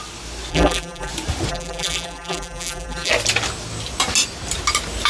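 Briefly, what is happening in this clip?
Metal spoons scraping and clinking against enamel bowls as food is served and eaten, in short irregular clinks over a steady low hum.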